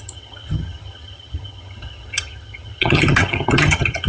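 Computer keyboard typing: a few scattered clicks, then a quick run of key strokes starting about three seconds in.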